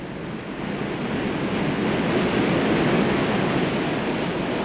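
Ocean surf: a rushing wash of waves that builds to its loudest about halfway through, then eases slightly.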